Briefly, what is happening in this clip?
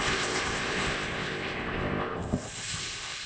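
Soft grout sponge soaked with dish soap being squeezed in a basin of soapy suds.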